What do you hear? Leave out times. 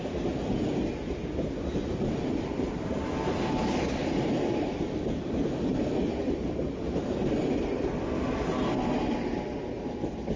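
Electric multiple unit passenger train running past along the platform: a steady rumble of wheels on rail with clacking over the joints and a faint hum.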